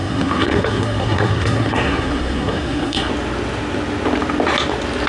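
Close-miked mouth sounds of sipping water through a drinking bottle's straw: soft scattered clicks and smacks from the lips and mouth.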